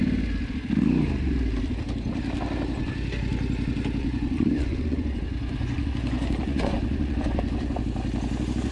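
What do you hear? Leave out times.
Yamaha Ténéré 700 Rally's parallel-twin engine through an Akrapovič exhaust with the dB killer removed, running at low revs with several short throttle blips over a rocky trail. Loose stones and the bike clatter under the tyres.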